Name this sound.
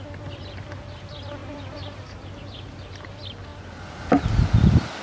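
chirping animal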